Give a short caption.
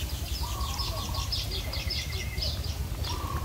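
Small birds chirping.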